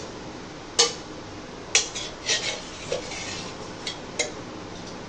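A handful of sharp metal clinks from a kadai (wok-style cooking pan), spaced a second or so apart, over a steady faint hiss.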